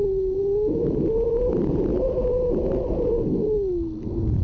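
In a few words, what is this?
wind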